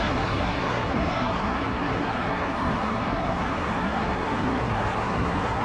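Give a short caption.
A landing jet airliner passes low overhead.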